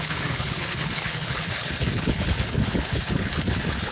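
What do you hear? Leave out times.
TAIHO optical color sorter running with a steady mechanical hum and air hiss.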